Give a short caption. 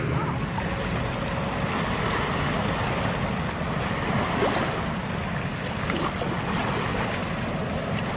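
Steady wash of sea water and wind, with wind buffeting the microphone.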